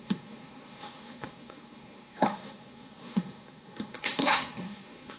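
Hands tapping, brushing and slapping during sign language in a small room: scattered sharp taps, the loudest about two seconds in and a quick cluster of slaps just after four seconds.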